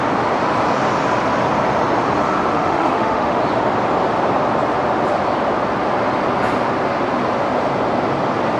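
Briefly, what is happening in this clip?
Steady airport noise: a continuous roar of aircraft engines across the apron.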